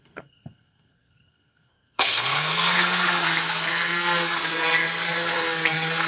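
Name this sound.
electric sander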